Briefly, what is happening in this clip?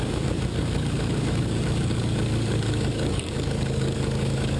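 Large-scale gas engine of a 60% RC Piper Cub, heard from a camera mounted on the cowl, running steadily through a descent and landing approach, its note shifting a little as the throttle changes, with propeller wash and wind over the microphone.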